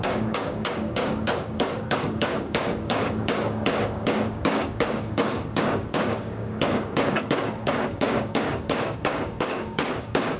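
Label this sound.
hammer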